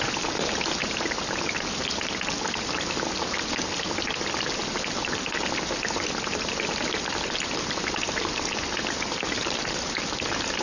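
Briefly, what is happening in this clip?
Small wood stove fire crackling with frequent sharp pops, over a steady bubbling hiss of food simmering in a pot.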